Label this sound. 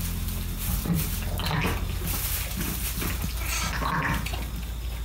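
sheep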